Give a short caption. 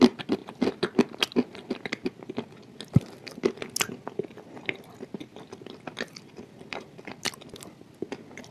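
Close-miked biting and chewing of a crumbly-coated cream dessert.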